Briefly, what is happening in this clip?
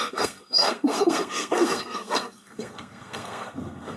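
Loud slurping through a plastic drinking straw from a glass jar.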